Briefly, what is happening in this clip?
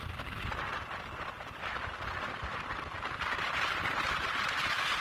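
Honda Navi scooter's small 109cc single-cylinder engine running as it is ridden along, mixed with wind rushing over the microphone.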